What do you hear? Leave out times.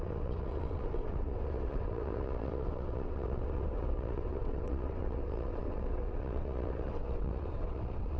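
Steady wind rush and road noise from a Honda Gold Wing motorcycle cruising at road speed, with its engine humming underneath.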